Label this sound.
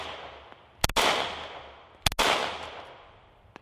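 pistol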